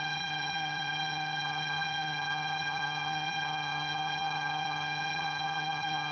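Cessna Skyhawk intercom line with no talk: a steady electrical whine at one pitch over a low hum. From about one and a half seconds in, faint short and long beeps sound in a keyed pattern.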